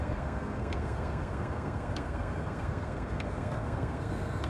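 Steady road and engine rumble heard inside a moving vehicle's cabin, with a faint tick about every second and a quarter.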